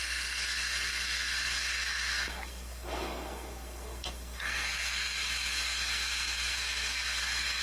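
A Kimsun Air 10 pod vape being drawn on. A faint, steady hiss of air through the pod lasts about two and a half seconds, then drops away. After a short pause with a single click, a second hiss of about four seconds follows.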